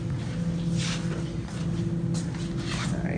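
Aluminium coil stock being handled and fed into a channel letter machine's straightener, giving a few faint, brief rubbing and handling noises over a steady low hum.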